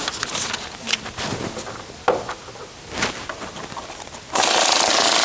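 Electric banknote counter switching on near the end and running loud, rapidly riffling a stack of bills with a steady mechanical rattle. Before that there are a few light taps and clicks as bills are handled.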